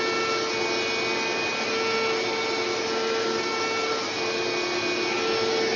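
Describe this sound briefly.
CNC router's DeWalt router spindle running with a vacuum pulling dust through the dust shoe, routing a carbon fiber sheet. The noise is steady.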